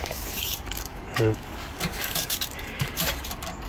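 A few light clicks and rattles over about a second, against a low steady background rumble.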